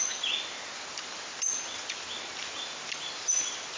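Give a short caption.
Outdoor forest ambience of birds chirping.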